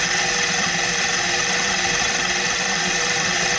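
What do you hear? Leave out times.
KitchenAid KFP1333 13-cup food processor running steadily on low speed, its motor giving a constant whine as the dough blade turns a mass of bread dough around the bowl.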